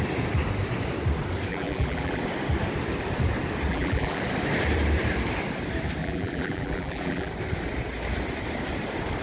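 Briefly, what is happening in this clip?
Small waves breaking and washing up a sandy beach.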